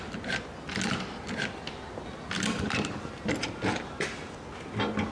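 A series of sharp, irregular metallic clicks and clacks, about ten in all, from hand work on a Toyota Harrier's fuel filler door and its hinge.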